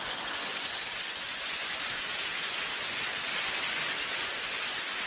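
A large audience bursting into applause, a dense, steady clatter of many hands clapping that starts suddenly and holds at full strength.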